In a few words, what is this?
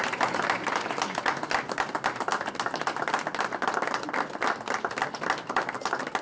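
applause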